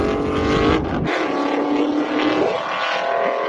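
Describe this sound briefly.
2018 Ford Mustang GT's V8 with catless headers, an X-pipe and an AWE Touring resonated catback exhaust, heard on a drive-by: a steady exhaust note that sags slightly in pitch.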